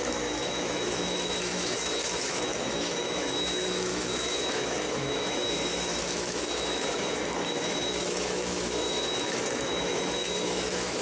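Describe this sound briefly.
Dyson V8 cordless stick vacuum running steadily with a high, even motor whine as its cleaner head is pushed over a rug, sucking up scattered crunchy debris. Occasional clicks from pieces being pulled up the wand.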